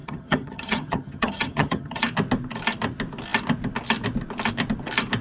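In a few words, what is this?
ratchet wrench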